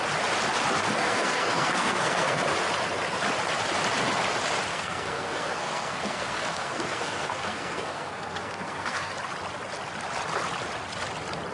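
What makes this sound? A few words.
rushing noise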